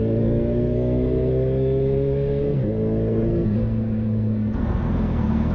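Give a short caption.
Sport motorcycle engine with a short aftermarket muffler, heard from the rider's seat while riding in traffic.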